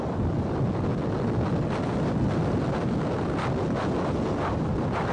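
Severe wind of about 80 km/h gusting to 90 km/h buffeting the microphone: a loud, steady low rumble with short flutters from the gusts.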